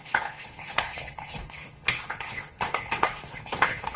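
A spoon stirring thick pap (akamu) in a stainless steel saucepan, knocking and scraping against the pan in quick, uneven strokes, about two to three a second.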